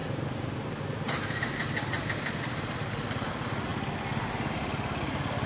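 An engine running steadily in the background, which gets louder and noisier about half a second in.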